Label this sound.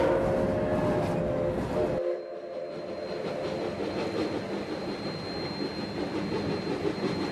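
train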